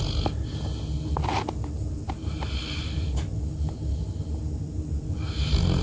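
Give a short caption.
Saint Bernard snoring in its sleep.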